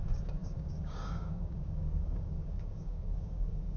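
Steady low rumble of a car driving at moderate speed, heard from inside the cabin.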